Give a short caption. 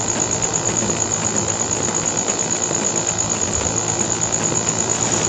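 A cricket chirping in an unbroken run of fast, even, high-pitched pulses.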